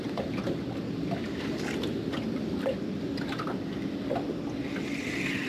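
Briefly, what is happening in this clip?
Small waves lapping and slapping against a boat's hull in a series of light irregular knocks, over a steady low hum.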